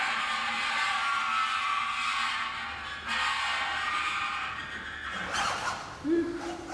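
Clarinets played across a gong, giving a dense, sustained cluster of high tones that fades out about four and a half seconds in. Several short, sharp vocal sounds follow near the end.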